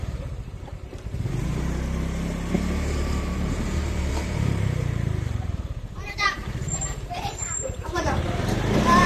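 Motorcycle engine running at low speed, a steady low drone, as the bike rolls along. Voices, including children's, come through about five and a half seconds in and again near the end.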